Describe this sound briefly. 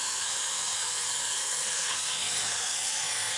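Steady hiss of pressurized gas escaping at a hose fitting on an air-conditioner compressor's refrigerant line.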